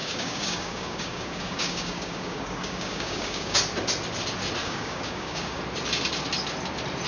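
Busy market ambience heard while walking: a steady rumble with a low hum, and one short knock about three and a half seconds in.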